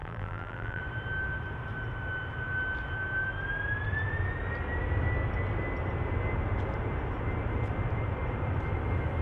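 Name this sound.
jet engine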